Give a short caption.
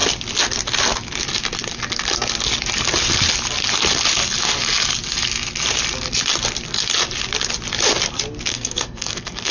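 Foil wrappers of Bowman baseball card packs crinkling and tearing as the packs are ripped open and the cards handled, in a continuous run of crackles.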